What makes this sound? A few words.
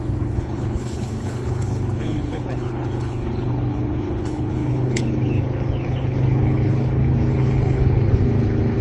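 engine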